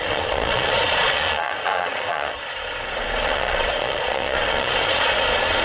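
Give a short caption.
Dirt-track race car's engine idling while stopped, heard from inside the cockpit as a steady noise, with a few brief dips in level.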